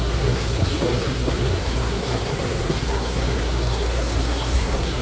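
Tiered stone courtyard fountain, water spilling from the upper bowl and splashing steadily into the basin below.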